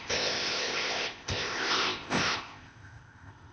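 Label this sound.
shower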